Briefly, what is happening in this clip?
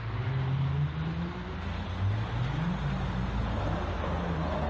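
Ford Mustang V8s, a Shelby GT500 among them, accelerating hard one after another: the engine note climbs and drops back at each gear change.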